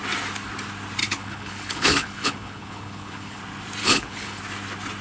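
A low steady hum with a few short soft knocks and rustles, the loudest about two seconds and four seconds in.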